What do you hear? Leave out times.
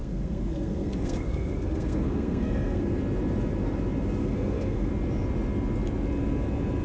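Jet engines of an Airbus A320 heard inside the cabin.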